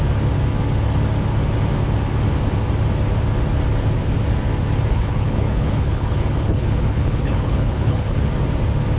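Motorboat engine running steadily at cruising speed, a constant low hum mixed with the rush of water and wind past the hull.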